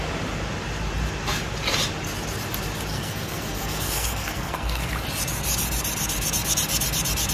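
Steady abrasive rubbing worked by hand on the knife, as of sanding, with a few light knocks along the way.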